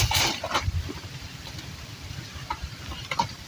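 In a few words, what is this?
trap handling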